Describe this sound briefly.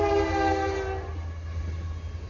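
CN freight locomotives passing close by while the air horn sounds a series of blasts.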